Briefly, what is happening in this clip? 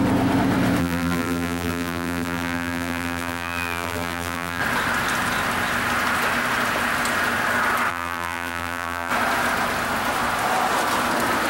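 Steady thunderstorm rain falling, an even hiss with no thunder.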